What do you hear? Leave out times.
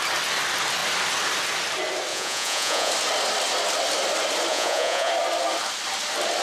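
O-gauge three-rail model trains running on the track.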